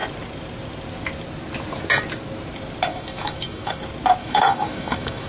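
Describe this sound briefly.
Scattered light clicks and knocks of a ladle against an enamel pot and the rim of a glass jar as cooked zucchini pieces are spooned into the jar.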